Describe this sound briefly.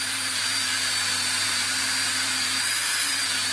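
Dremel rotary tool turning a flexible shaft with a small polishing pad, buffing metal guitar frets with polishing compound: a steady high-pitched motor whine over a hiss.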